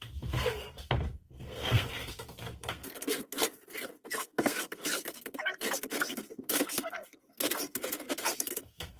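A long flat steel bar scraping and rubbing against a plywood form and table top as it is bent by hand into a curve, with irregular scrapes and knocks throughout.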